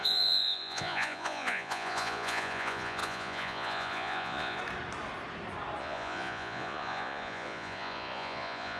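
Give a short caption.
Many overlapping shouting voices from coaches and spectators, with scattered knocks and thuds.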